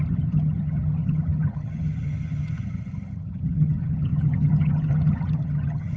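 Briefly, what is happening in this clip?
Scuba diver breathing through a regulator, heard underwater through the camera housing.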